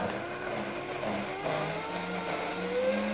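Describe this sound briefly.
Optimum high-speed blender motor running, blending soaked cashews, water and coconut oil into a smooth cashew cream while the tamper pushes the mix into the blades.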